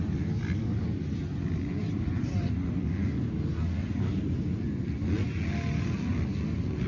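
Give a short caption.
Several motocross bikes racing past on a dirt track. The engines rise and fall in pitch as they accelerate and back off, with no break throughout.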